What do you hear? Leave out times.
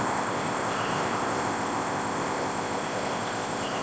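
Steady high-pitched drone of insects.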